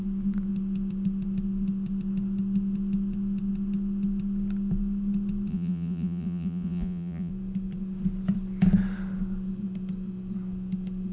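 Computer mouse left-clicked over and over, faint sharp clicks coming in quick irregular runs, over a steady low electrical hum. One louder knock about eight and a half seconds in.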